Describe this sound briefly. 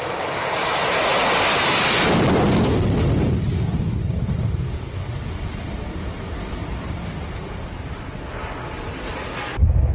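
Jet engine of a Sukhoi S-70 Okhotnik stealth drone on takeoff and climb-out.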